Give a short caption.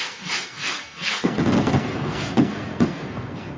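Fireworks going off.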